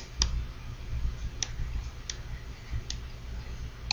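A handful of faint, irregular clicks of a stylus tip tapping on a tablet computer's screen while handwriting, over a low steady hum.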